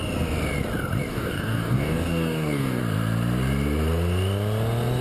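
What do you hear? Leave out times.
Triumph Street Triple RX's 675 cc inline-three engine pulling the motorcycle uphill through hairpin bends.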